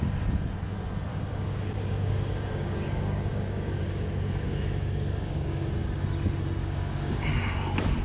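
Steady low hum of a motor, with a brief splashy noise near the end as a hooked bass is brought up beside the boat.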